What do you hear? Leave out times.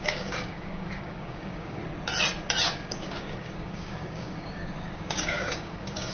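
Metal spoon scraping and clinking against a metal kadai as thick sauce is scooped out into a bowl.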